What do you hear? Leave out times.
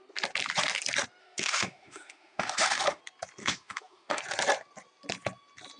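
A sealed trading-card box being torn open, its wrapping and cardboard ripping and crinkling in an irregular run of crackling tears and small clicks.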